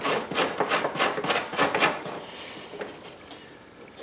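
A small brush scrubbing a rusty metal chain in quick back-and-forth strokes, about four a second, stopping about halfway through.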